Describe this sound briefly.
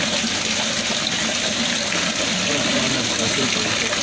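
Water running steadily in a shallow concrete hatchery tank, an even rushing hiss with no break.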